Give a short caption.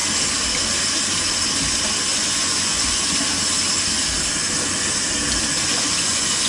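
Water tap running steadily into a sink.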